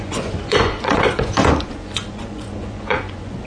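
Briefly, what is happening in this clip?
Close-up mouth sounds of eating raw langoustine: irregular wet smacking, slurping and chewing.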